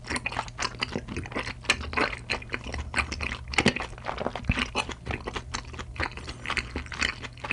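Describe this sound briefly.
Close-miked wet chewing and lip smacking of chewy rice cakes in sauce, a steady run of small irregular clicks.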